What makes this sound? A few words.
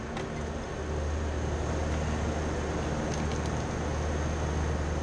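machinery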